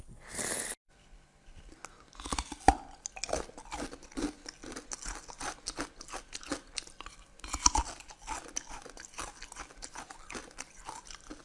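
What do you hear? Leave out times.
Jelly sweets being bitten and chewed, with irregular wet clicks and snaps of the bites.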